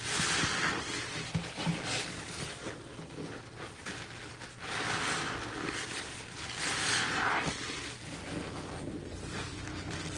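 A wet grout sponge loaded with thick, foamy cleaner paste being squeezed and kneaded by gloved hands in a sink of soapy water: squelching and sloshing that swell with each squeeze, about three times.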